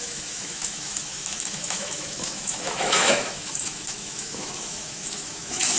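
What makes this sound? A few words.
frying onions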